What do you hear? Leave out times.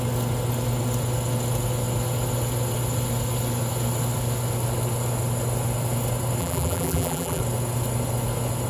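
Drill press running steadily with a steady hum while its freshly sharpened twist bit cuts through a stack of aluminum plates, throwing off a continuous stream of long spiral shavings.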